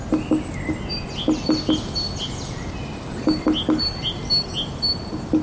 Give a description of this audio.
woodpecker at moenau forest, some other birds -